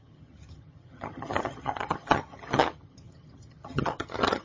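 Plastic parts of a Matchbox Action Drivers Transforming Excavator toy being handled: light clicks, knocks and rustles in a few short clusters after a quiet first second.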